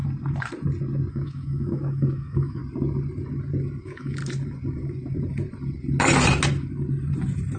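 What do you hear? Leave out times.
Metal ladle clinking and scraping faintly in an enamel soup pot as soup is ladled into a bowl.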